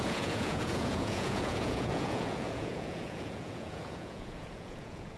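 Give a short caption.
Ocean surf.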